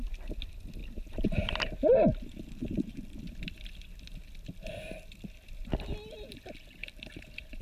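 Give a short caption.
Water sloshing and gurgling around an action camera held underwater.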